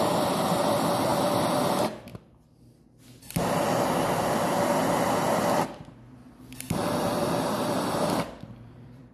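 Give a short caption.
Hand torch made for MAPP gas, a Hotery HZ-8389, burning bottled LPG, its flame running with a steady hissing rush while it heats a copper-to-aluminium tube joint for brazing.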